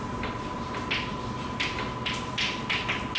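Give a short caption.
Stick of chalk tapping and clicking against a blackboard while writing, a string of irregular sharp ticks, over a faint steady high tone.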